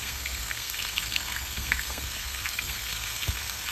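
Ribs frying in hot oil in a wok: a steady sizzle with many scattered small crackles and pops, over a low steady rumble.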